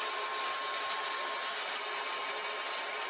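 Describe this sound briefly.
Shop vacuum running steadily with a constant whine, its nozzle held to a foundation-wall crack to suck out dust and efflorescence that a wire brush is loosening.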